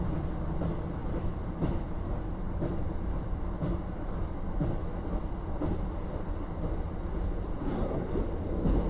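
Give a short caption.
KiHa 40 1700-series diesel railcar running: the diesel engine hums steadily under power.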